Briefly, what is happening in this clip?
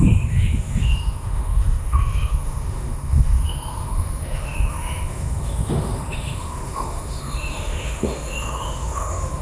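Outdoor ambience: birds chirping on and off over a steady high-pitched insect buzz.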